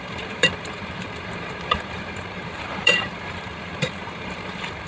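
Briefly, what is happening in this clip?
Metal tongs clicking and scraping against a ceramic plate while tossing spaghetti in a creamy sauce.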